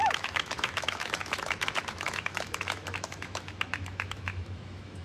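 An audience applauding by hand, the clapping thinning out and stopping about four seconds in, over a low steady rumble.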